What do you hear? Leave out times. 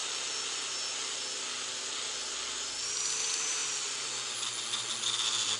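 Black+Decker angle grinder with a sanding disc on a backing pad, running steadily and sanding the steel blade of an old drawknife: a steady motor whine under the hiss of the abrasive on the metal.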